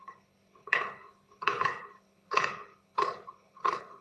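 Steel tailor's scissors snipping through cloth, about five sharp snips under a second apart, trimming the fabric around a stitched neckline.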